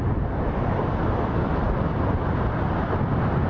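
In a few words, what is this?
wind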